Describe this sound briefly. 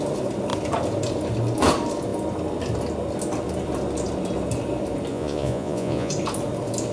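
Whole garlic cloves frying in heating oil in a wok: scattered small crackles and pops over a steady low hiss.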